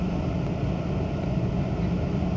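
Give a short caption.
Steady low rumble of a car driving, heard from inside the cabin: engine and tyre noise on a snow-covered street.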